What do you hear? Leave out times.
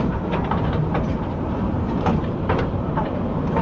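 Coal-mine trolley train running through a tunnel: a steady rumble with the wheels clicking and knocking over the rails.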